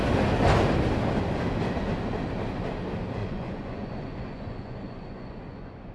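A steady rumbling, rattling noise with a single sharp clatter about a second in, fading out slowly and evenly.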